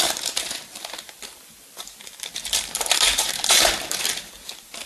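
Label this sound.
card pack wrapper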